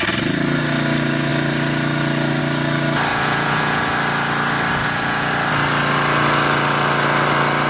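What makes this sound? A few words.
pressure washer engine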